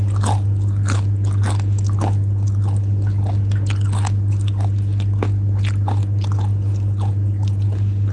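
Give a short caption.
Close-up crunchy chewing of crispy deep-fried battered food.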